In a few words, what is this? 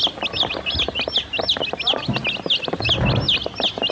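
chicks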